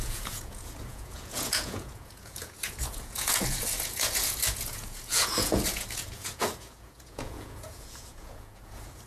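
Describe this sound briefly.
Hands opening a sealed foil baseball-card box: short bursts of tearing and crinkling wrapper, rustling, and light knocks of cardboard as the box is handled and its lid pulled open.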